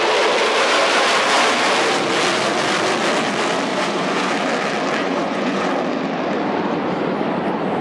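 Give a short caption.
Crowd whooping and cheering.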